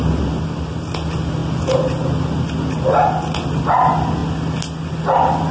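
Scissors snipping yarn while a pompom is trimmed, a handful of short sharp snips. A dog barks three short times, about three, four and five and a half seconds in; these barks are the loudest sounds.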